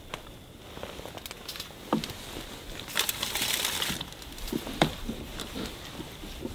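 Light clicks and knocks of things being handled, with a rustling hiss about a second long near the middle.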